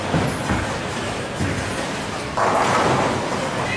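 A ten-pin bowling ball rolls down the wooden lane with a low rumble. About two and a half seconds in, it smashes into the pins with a sudden loud crash and clatter: a strike.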